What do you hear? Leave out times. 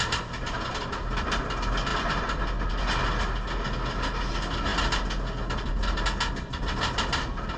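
A Bolliger & Mabillard dive coaster train being hauled up its chain lift hill. There is a steady low running hum from the lift chain and a fast, continuous clatter of clicks from the anti-rollback ratchet.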